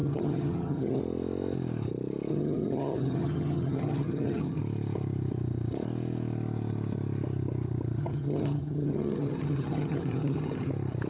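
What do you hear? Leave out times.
125 cc pitbike's single-cylinder engine running while being ridden along a bumpy dirt trail, its note rising and falling again and again as the throttle is opened and closed. Short knocks and rattles from the bike over the bumps.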